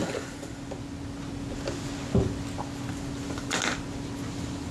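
Small handling sounds of lens-cleaning work on a bench: a few light clicks, one sharp knock a little over two seconds in and a brief scratchy rub near four seconds, over a steady faint hum.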